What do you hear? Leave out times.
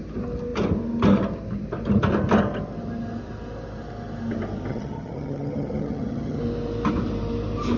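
SANY hydraulic excavator working under load: the diesel engine and hydraulic pump run with a steady drone and whine that swells and eases as the bucket digs around a large tree stump.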